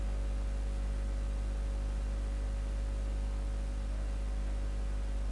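Steady low electrical hum, like mains hum, with a faint even hiss and no voices.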